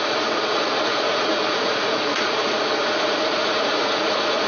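Logan metal lathe running steadily while turning an aluminum rod, with one short click about two and a half seconds in.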